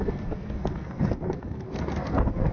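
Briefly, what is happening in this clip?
Steel mine-train roller coaster running along its track, heard from the front car: wheels rumbling and clattering on the rails, with wind buffeting the microphone.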